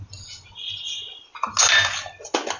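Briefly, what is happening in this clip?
A wire whisk stirring faintly in a glass bowl of batter.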